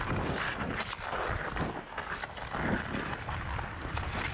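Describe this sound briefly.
Ice skate blades scraping and carving across rough outdoor pond ice, with sharp clicks of a hockey stick on the puck and wind rumbling on the microphone.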